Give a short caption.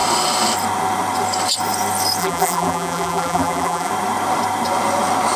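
A few light clicks and knocks of handling.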